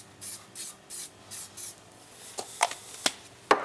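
Short puffs of aerosol spray fat into small metal brioche molds, about three a second, followed by a few sharp knocks of the metal molds being set down on the wooden worktop, the loudest near the end.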